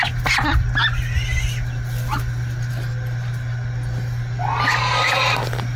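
A short pitched call from the goose and goslings about five seconds in, with a few light taps near the start, over a steady low hum.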